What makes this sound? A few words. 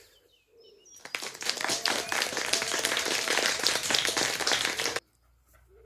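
dog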